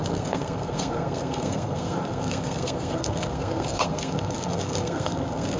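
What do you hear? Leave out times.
Hand squishing and kneading a sticky mix of chopped chicken breast and potato coated in potato starch and rice flour in a bowl.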